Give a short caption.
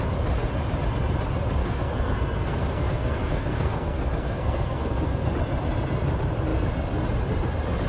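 A train passing close by.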